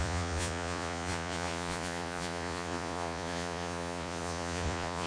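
Shallow water sloshing and trickling around a cast net of live catfish and snakehead fish as it is pulled through the water, with many small scattered splashes and clicks and a slightly stronger splash near the end.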